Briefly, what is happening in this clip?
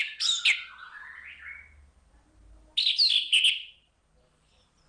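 Orange-headed thrush singing in full voice: repeated bouts of loud, rapid, high whistles and chatter, with softer lower warbling between bouts and short pauses.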